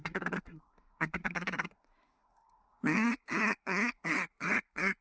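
Mallard-style duck call blown to circling ducks. Two raspy drawn-out notes come first, then a series of six short, loud quacks at about three a second.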